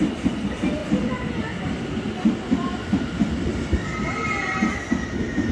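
London Overground Class 710 electric multiple unit rolling slowly alongside the platform, with a regular low clatter of wheels about three times a second. A high whine joins in about three and a half seconds in.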